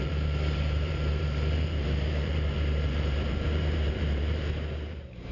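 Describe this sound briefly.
Boat engine running steadily underway, a low even drone over the rush of water from the hull and wake.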